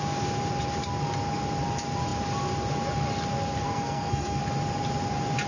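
Steady cabin noise inside a Boeing 737-900ER, a low rumble of air-conditioning airflow with a constant high whine, and a few faint clicks.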